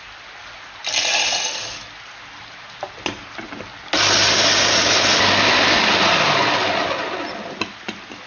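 Roasted peanuts poured into a small plastic mini-blender bowl, a few clicks as the lid goes on, then the chopper's motor running for about three seconds with the nuts grinding to crumbs before it slows and stops. Two sharp clicks near the end.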